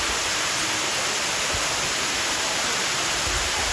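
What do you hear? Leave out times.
Tall mountain waterfall, the roughly 30-metre main fall at Ng Tung Chai, pouring down a rock face: a steady, even rush of falling water.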